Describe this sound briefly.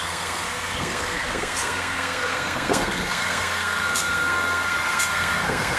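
South Western Railway class 159 diesel multiple unit running past with a steady diesel hum, growing louder as it nears. Its wheels click over the rail joints, and the clicks come more quickly as it goes.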